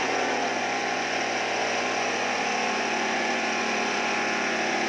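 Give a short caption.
Corded electric jigsaw cutting lengthwise through a plywood sheet: a steady motor whine over the rasp of the blade.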